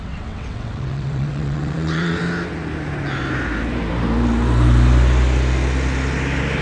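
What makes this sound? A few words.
vehicle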